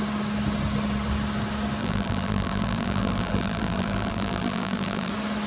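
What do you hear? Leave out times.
Engine of a bangka outrigger boat running with a steady drone while under way, over a hiss of water and wind.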